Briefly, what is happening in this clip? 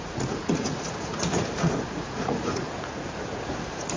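Light clicks and rustling of a plastic wiring connector and its wires being handled in an open car door.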